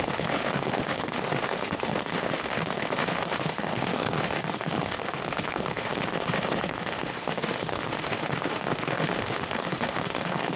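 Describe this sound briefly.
Steady rain, a dense patter of raindrops.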